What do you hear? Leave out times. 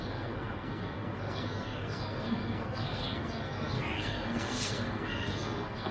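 Birds chirping, sparrows and an Indian parrot at their feed: scattered short high chirps over a steady background hiss.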